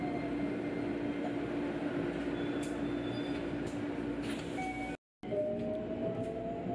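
Keikyu 1000-series electric train running, heard from inside the front car: steady motor whine and running noise as it pulls out. The sound cuts out for an instant about five seconds in, then comes back with a steadily rising motor whine as the train gathers speed.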